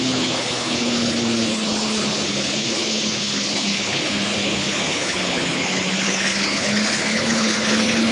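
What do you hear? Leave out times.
A competition pulling tractor's engine running flat out under load as it drags the weight sled, with a dense hiss over the engine note.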